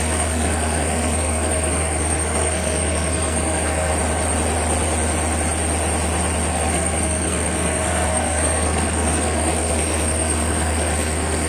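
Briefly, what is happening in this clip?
Passenger train hauled by a WDP4D diesel locomotive arriving at a station platform: a loud, steady low engine hum under a thin high whine.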